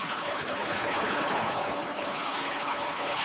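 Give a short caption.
Airbus A321neo's Pratt & Whitney PW1100G geared turbofan engines running at low thrust as the airliner taxis close by.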